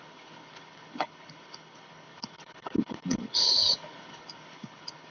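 A few sparse clicks from computer input while drawing: one sharp click about half a second in and fainter ticks after. A short breathy hiss comes about three and a half seconds in.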